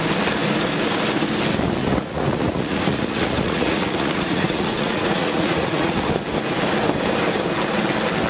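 Helicopter hovering during a tower-top lift, its rotor and turbine making a loud, steady noise.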